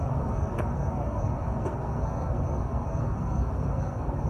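Insects chirping in a steady, evenly pulsing high trill, with a few faint taps.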